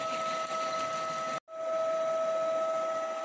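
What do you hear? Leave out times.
End mill on a vertical milling machine cutting slots in steel wood-chipper knives: a loud, steady high-pitched whine of the cut over the running machine.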